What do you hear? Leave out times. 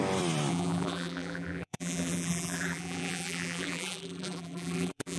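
Motocross dirt bike engines revving hard and falling away, the pitch climbing and dropping again and again as the bikes ride the track.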